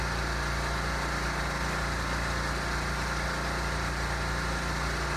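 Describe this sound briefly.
Small engine of a steam pressure cleaner running steadily at constant speed while the wall is sprayed.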